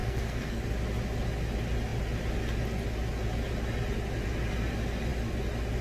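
Steady low hum with a faint even hiss beneath it: background room noise, with no distinct events.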